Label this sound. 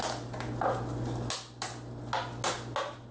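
RAM module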